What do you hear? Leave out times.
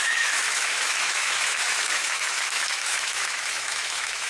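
Audience applause.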